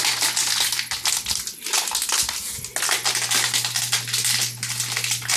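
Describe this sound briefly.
A foil snack bag crinkling and crackling as it is handled and pulled at to get it open.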